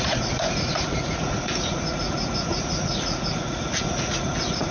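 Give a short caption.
Hand-work on a stripped scooter engine unit: scattered clicks, knocks and rubbing of metal parts as its rear wheel and belt-drive pulleys are handled and turned.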